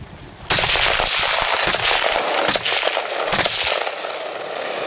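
Four rifle shots from a Saiga MK semi-automatic in .223 Remington, roughly a second apart. The first, a little under a second in, is the loudest, and a loud noisy wash carries on between the shots and fades after the last.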